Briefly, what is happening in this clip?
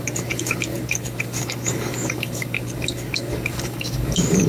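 A cat licking a paste treat from a squeeze pouch: quick, small wet smacking clicks over a low steady hum.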